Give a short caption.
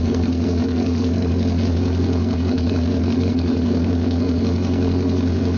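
Honda CB750 inline-four engine idling loudly through open exhaust pipes with no mufflers or baffles, shortly after starting.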